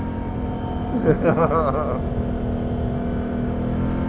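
Quad bike (ATV) engine running at steady, even revs, with a low rumble beneath it. A short spoken word or two comes in over it about a second in.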